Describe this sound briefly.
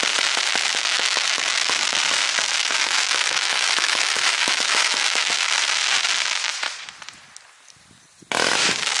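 A 126-shot, 500-gram firework cake with 0.6-inch and 1-inch tubes firing rapid shots in long, dense runs of bangs and crackle.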